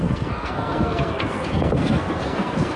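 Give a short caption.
Spectators' voices murmuring at a football penalty shootout.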